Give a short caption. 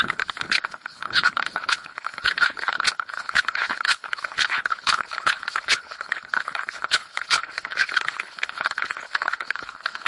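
Constant rattling, rubbing and clicking of a girth-mounted Drift HD170 Stealth action camera, its housing and mount knocking against the girth as the horse moves, over a steady hiss.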